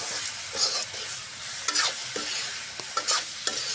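Metal spatula scraping and stirring diced pumpkin and tomato in a metal kadhai, with repeated irregular scrapes over a steady sizzle of frying oil.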